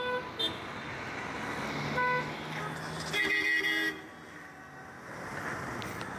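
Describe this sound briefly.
Busy city street traffic with many short vehicle horn toots, one after another.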